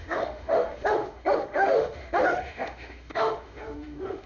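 A dog barking over and over, short high-pitched barks about two a second.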